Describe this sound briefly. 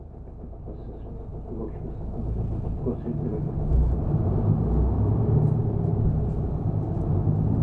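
Low engine and road rumble inside a Nishitetsu city bus on the move.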